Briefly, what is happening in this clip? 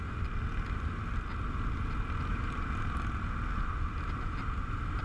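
Harley-Davidson V-twin motorcycle cruising steadily at highway speed, its engine drone mixed with heavy wind rush buffeting the camera microphone.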